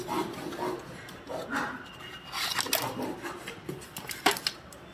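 Melamine plates and dishes clinking and knocking against each other as they are lifted out and stacked, with two sharp knocks about four and a half seconds in.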